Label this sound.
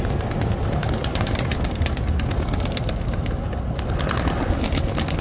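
pigeon wings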